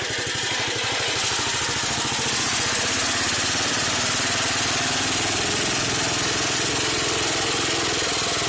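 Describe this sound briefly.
Lawn tractor engine running steadily as the tractor drives along.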